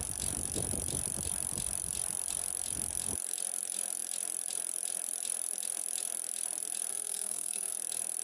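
An e-bike being ridden, heard from a handlebar-mounted camera: tyre noise and rattling with a fast, even ticking. A low rumble stops about three seconds in.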